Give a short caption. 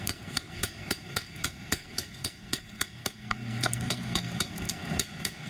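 Hammer striking a knife blade forged from an old file, laid on a stone block used as an anvil.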